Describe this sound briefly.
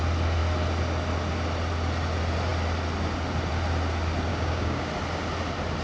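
Steady low drone of a passing cargo vessel's engine, under wind buffeting the microphone and the wash of water.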